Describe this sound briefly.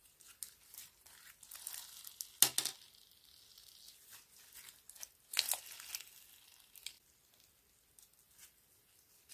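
Silver glitter slime packed with sprinkles being squeezed and kneaded by hand, giving bursts of crackling, popping clicks in clusters with quieter gaps between.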